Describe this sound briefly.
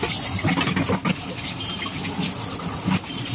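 Scattered light knocks, clicks and rubbing from a two-burner gas stove being handled and wiped down.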